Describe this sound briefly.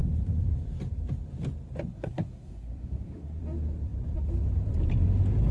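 Low road and engine rumble of a car being driven, heard from inside the cabin.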